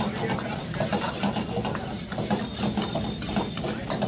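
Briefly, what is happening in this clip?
Long-handled metal ladle stirring and scraping chicken in spice masala around a metal wok over a gas burner, with frequent clicks of the ladle against the pan amid sizzling and hiss, over a steady low hum.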